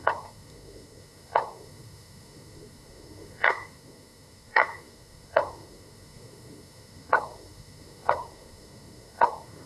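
Online chess app move sounds: about ten short, sharp clicks, one for each move played. They come roughly a second apart, with two in quick succession near the start.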